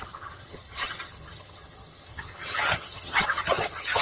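Field crickets chirping, a high chirp repeating a few times a second over a steady high insect hiss, with brief rustling as a backpack is handled in the second half.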